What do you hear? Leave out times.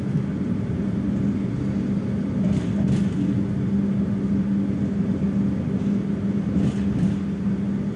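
Passenger train heard from inside the coach while under way: a steady hum and rumble.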